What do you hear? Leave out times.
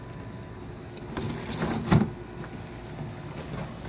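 A hand truck loaded with a boxed air-conditioning condenser rolls and jolts over gravel with a low, steady rumble.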